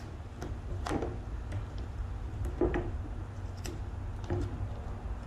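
Duct tape being twisted by hand into a rope: faint, scattered crinkles and ticks over a low room hum.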